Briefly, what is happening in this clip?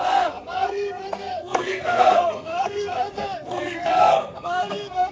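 A crowd of men shouting protest slogans together, in repeated rhythmic phrases.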